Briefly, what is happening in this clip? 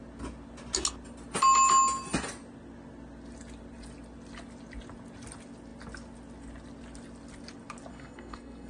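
Kitchen utensils clinking against metal cookware: a few sharp clinks.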